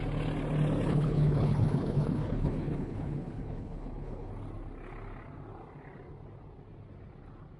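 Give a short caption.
Diesel-electric locomotive labouring as it hauls a heavily loaded container freight train.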